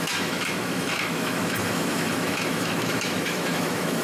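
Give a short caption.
Rim-rolling machine running with a steel motorcycle wheel rim turning between its rollers: a steady mechanical grinding rumble with sharp metal clanks now and then. One of the last clanks comes as a finished rim is dropped onto a stack.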